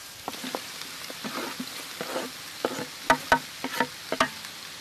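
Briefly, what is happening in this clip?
Sliced onions sizzling as they hit a hot cast-iron cauldron.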